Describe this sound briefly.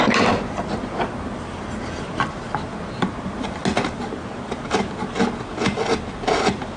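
A wooden skull being carved by hand: short scraping and cutting strokes of a carving tool on the wood, coming in clusters.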